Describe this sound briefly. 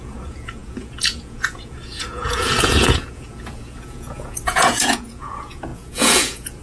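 Ramyun noodles being stirred and lifted in a thin aluminium pot with wooden chopsticks and a wooden spoon: light clicks of wood on the pot and wet noodle sounds.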